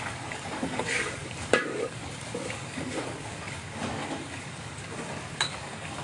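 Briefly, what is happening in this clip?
Bánh xèo batter sizzling steadily in a hot wok.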